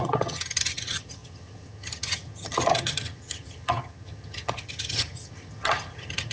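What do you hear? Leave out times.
Kitchen knife paring the skin off a raw green mango.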